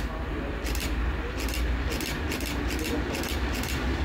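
Low rumble of an approaching PKP Cargo ET22 electric locomotive, heard from a distance, with a series of short, sharp hissing sounds, about eight of them over four seconds.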